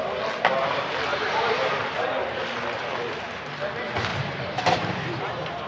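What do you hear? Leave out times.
Ice hockey rink.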